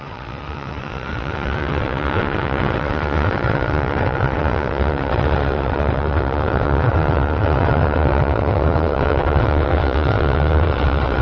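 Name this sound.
jet engine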